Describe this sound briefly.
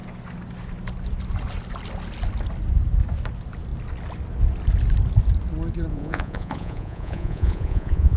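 Wind buffeting an outdoor microphone: a low rumble that swells and drops in gusts, over a faint steady low hum.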